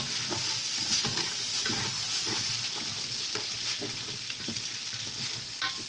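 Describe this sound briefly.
Chopped chicken liver and gizzards with vegetables sizzling in a pan while being stirred, a steady hiss with small scraping clicks from the utensil.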